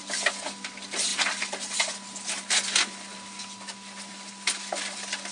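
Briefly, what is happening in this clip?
Scattered light knocks, footsteps and rustles as a person moves about and handles heavy sailcloth on a worktable, spaced irregularly, over a steady low hum.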